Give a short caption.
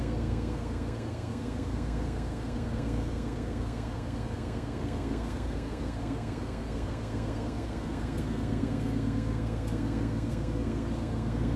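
Mercedes-Benz Citaro G articulated bus's OM906hLA six-cylinder diesel engine running while the bus drives, its note swelling and easing as the load changes.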